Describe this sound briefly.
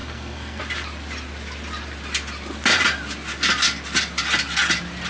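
Aluminium stepladder being moved and set up.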